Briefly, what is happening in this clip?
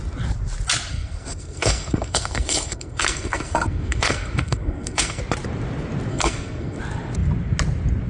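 Gränsfors Bruks small splitting axe chopping wood.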